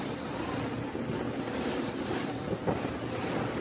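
A tour boat's engine running with a steady low hum, under water washing against the hull and wind buffeting the microphone, with a few brief louder swells of water or wind near the end.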